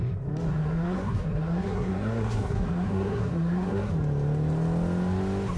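Nissan 180SX's turbocharged SR20DET four-cylinder revving hard in a burnout, its pitch rising and falling several times, then held steadier from about three and a half seconds in, with tyre noise underneath.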